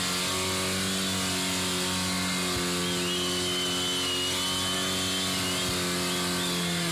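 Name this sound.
car engine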